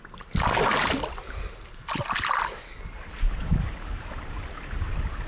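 Water splashing as a bass is released from a kayak and kicks free of the hand about half a second in, with a second, smaller splash about two seconds in. Low wind rumble on the microphone follows.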